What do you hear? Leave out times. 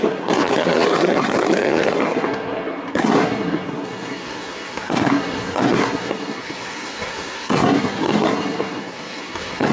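Aerial firework shells bursting.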